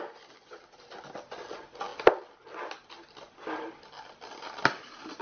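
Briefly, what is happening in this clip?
Hard plastic box being handled and pried at by hand.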